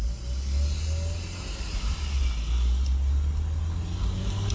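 Low, fluctuating rumble inside an open-top convertible on the move: wind on the microphone mixed with road and engine noise.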